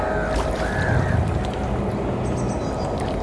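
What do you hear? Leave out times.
A helicopter droning overhead, a steady hum of several tones.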